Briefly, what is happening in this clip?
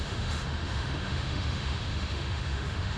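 Freight cars (tank cars and a covered hopper) rolling past close by: steel wheels on rail making a loud, steady rumble.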